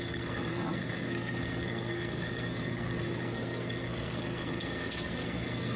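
Steady electrical hum made of several fixed tones, with a few faint clicks and a brief soft hiss about three and a half seconds in.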